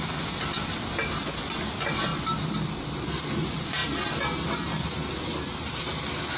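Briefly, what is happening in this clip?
Sausages, halved cherry tomatoes and onion rings sizzling on a hot 8 mm steel hot plate, a steady frying hiss. Short clicks and scrapes of a metal spatula on the steel plate come again and again as the sausages are turned.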